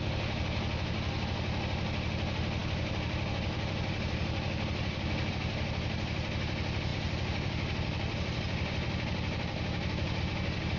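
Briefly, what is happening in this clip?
Band sawmill running steadily, its blade cutting through a log as the carriage feeds it past.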